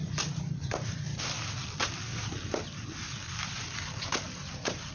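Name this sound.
knife chopping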